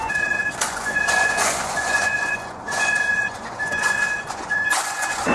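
Level crossing audible warning alarm sounding a steady high beep, about half a second long, roughly once a second. Near the end it gives way to another crossing's alarm with a stepped, warbling tone over a louder low hum.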